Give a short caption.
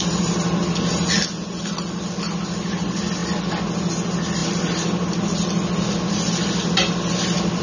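Metal spoon stirring and scooping through thick curry in a ceramic bowl, with a few sharp clinks of the spoon against the bowl, over a steady background hiss and hum.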